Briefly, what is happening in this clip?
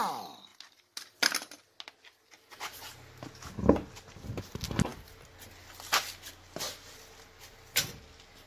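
Impact wrench run in short bursts on a wheel's lug nuts, with metallic clinks and rattles of nuts and socket in between.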